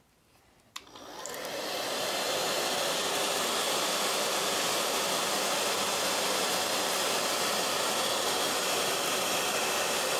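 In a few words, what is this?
hair dryer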